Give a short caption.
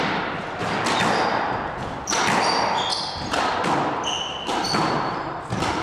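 Squash rally: the ball thudding against the court walls and racquets again and again, with short high squeaks from the players' shoes on the wooden court floor.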